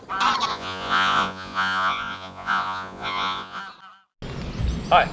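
Pinkfoot goose call (a flute-style hand call) blown in a rapid run of short, high-pitched honks, each bending up and down in pitch, imitating pink-footed geese. The calling stops short just before the end, and a man's voice begins.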